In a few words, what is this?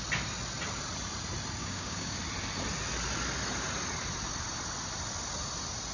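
traffic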